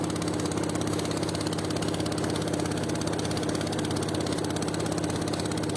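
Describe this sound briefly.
Wooden longboat's engine running at a steady speed, one unchanging drone, over the rushing hiss of the bow wave.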